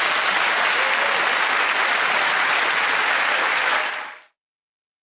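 Studio audience applauding, fading out about four seconds in.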